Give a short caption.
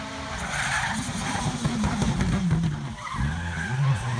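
2017 World Rally Car with a 1.6-litre turbocharged four-cylinder engine coming through a rally stage, its engine note rising and falling as it brakes and accelerates through the gears, loudest as it passes.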